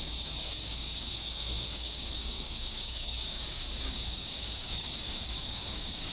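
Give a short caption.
A steady, high-pitched insect chorus shrilling without a break, with a faint low rumble underneath.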